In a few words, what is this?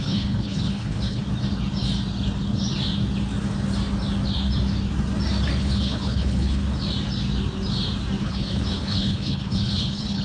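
bird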